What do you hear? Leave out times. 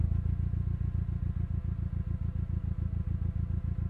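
Turbocharged Audi TT engine heard at the exhaust tip through the exhaust with its muffler still fitted.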